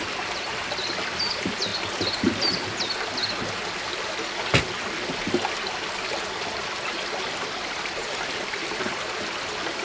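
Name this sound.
stream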